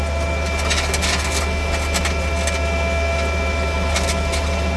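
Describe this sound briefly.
Kubota SVL65-2 compact track loader's diesel engine running steadily at a constant speed, heard from the operator's seat, with a deep hum and a steady whine over it.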